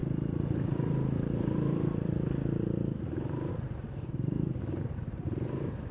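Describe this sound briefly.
Motorcycle engine running while the bike rides slowly among other motorcycles, its note rising and falling with the throttle.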